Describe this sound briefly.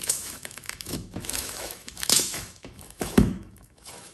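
Glossy slime being pressed, squeezed and stretched by hand against a tabletop: irregular squishing bursts one after another, with a few short pauses.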